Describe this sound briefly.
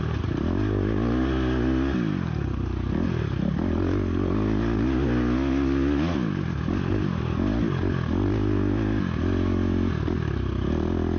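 Enduro dirt bike engine revving hard at race pace, its pitch rising and falling over and over as the rider works the throttle and gears, heard from a camera on board the bike. Some clattering and scraping runs underneath.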